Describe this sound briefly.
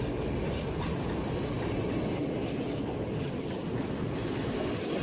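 Passenger coaches of an EP09-hauled intercity train rolling past at low speed, wheels clicking over the rail joints with steady rolling noise.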